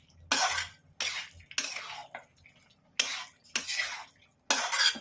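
A spatula stirring and scraping thick minced-meat-and-liver curry around a pan, in about seven irregular strokes roughly half a second to a second apart.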